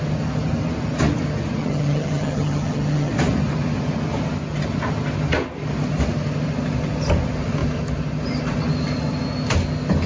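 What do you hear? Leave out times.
Mack LR rear-loader garbage truck running with a steady engine note, with scattered clanks and knocks from the collection work at the rear.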